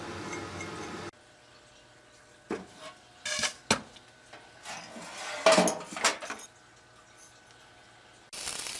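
Steel axe head clinking and knocking against a shallow metal paint tray of vinegar: a run of sharp metallic clinks, one of them ringing, in the middle. A steady hiss runs for about the first second and starts again near the end.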